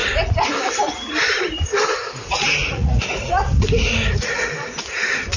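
A person breathing hard in airy puffs about once a second while walking on a stone path, with low thuds of footsteps and handling.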